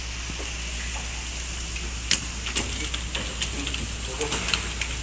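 Scattered sharp taps and clicks of speared fish and fishing gear being handled on a boat's wet floor, starting about two seconds in, over a steady low hum.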